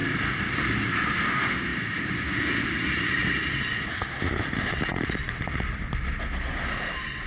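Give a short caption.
Freight train rolling along the track, heard from aboard a car: a steady rumble of steel wheels on rail.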